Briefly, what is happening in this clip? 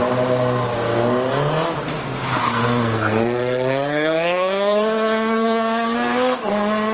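Renault Clio RS rally cars' 2.0-litre four-cylinder engines revving hard, the pitch climbing and dropping again and again through gear changes and lifts, with some tyre squeal.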